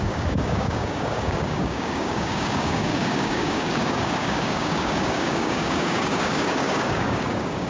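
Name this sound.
ocean waves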